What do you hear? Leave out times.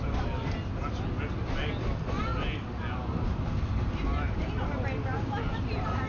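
Vintage rail motor car running along the track: a steady low engine drone with wheel-on-rail noise.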